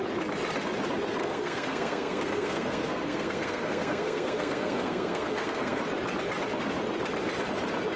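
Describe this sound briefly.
Coal hopper cars of a freight train rolling past on jointed rail: steady wheel noise with the clickety-clack of wheels striking the rail joints.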